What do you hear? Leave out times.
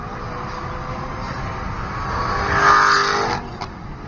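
Cars accelerating flat out side by side: an engine note climbs steeply.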